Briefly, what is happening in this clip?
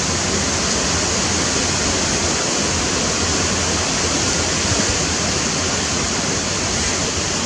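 A steady, even hiss that is brightest in the upper range, with no breaks, calls or distinct events.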